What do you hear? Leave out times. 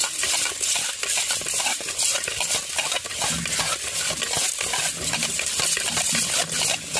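Small fish being scrubbed by hand with coarse rock salt in an aluminium pot.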